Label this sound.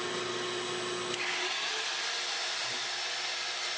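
router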